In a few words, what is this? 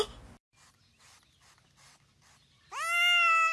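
cat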